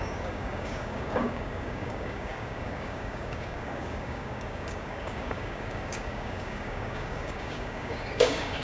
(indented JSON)
{
  "title": "Da'an District, Taipei - The entrance to the park",
  "date": "2012-02-06 11:30:00",
  "description": "Across the garage noise, traffic noise, Sony ECM-MS907, Sony Hi-MD MZ-RH1",
  "latitude": "25.02",
  "longitude": "121.55",
  "altitude": "24",
  "timezone": "Asia/Taipei"
}